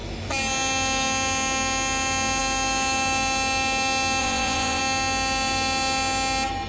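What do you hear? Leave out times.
WDP4B diesel-electric locomotive's 16-cylinder two-stroke EMD engine running with a steady low drone.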